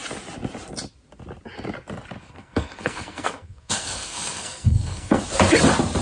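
Handling noise from a cardboard box of food storage containers being lifted, tipped and set aside: scattered knocks and rustles, busier in the last two seconds as more packaging is handled.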